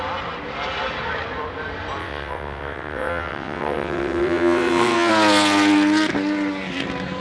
Warm up ... mixture of 990cc four strokes and 500cc two strokes ... Starkeys ... Donington Park ... warm up and associated noise ... Sony ECM 959 one point stereo mic ... to Sony Minidisk ...